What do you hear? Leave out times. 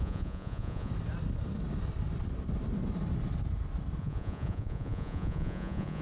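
Polaris Ranger XP 1000 side-by-side's twin-cylinder engine running under load while driving over snow, with a dense rumble and rattle from the ride.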